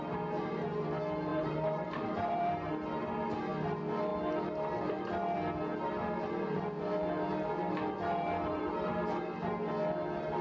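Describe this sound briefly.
Ring of six church bells (tenor in E flat) being rung by rope, heard from the ringing chamber. The strikes follow one another continuously in changes, each bell ringing on over the others.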